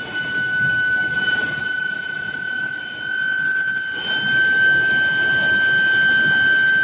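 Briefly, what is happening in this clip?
Steel billet induction heating furnace running: a steady high-pitched whine with overtones, edging slightly higher in pitch, over a rough rumble of machinery noise.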